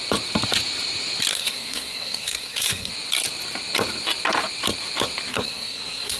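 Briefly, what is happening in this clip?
Green bamboo being split with a machete driven by a wooden club: irregular runs of sharp knocks and cracking as the blade bites and the culm splits. Insects chirr steadily in the background.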